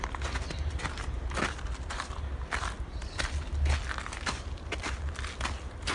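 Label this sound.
footsteps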